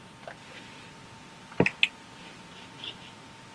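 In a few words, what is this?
computer clicks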